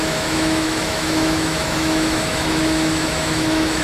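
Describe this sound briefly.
Electric motor and propeller of an FPV model aircraft running at constant power in flight.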